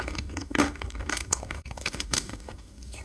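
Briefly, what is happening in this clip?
Biting and chewing a chocolate Tico piece: many sharp, irregular crunches and mouth clicks throughout.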